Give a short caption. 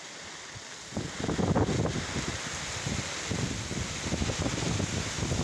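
Heavy tropical rain falling steadily in a downpour.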